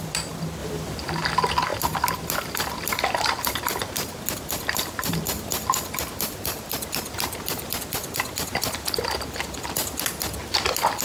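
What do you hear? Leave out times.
Fast tapping of fingers on a container of blue liquid.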